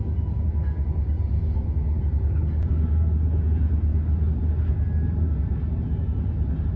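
Steady low rumble of an ERL electric airport train running along the line, heard from inside the carriage, with one faint click about two and a half seconds in.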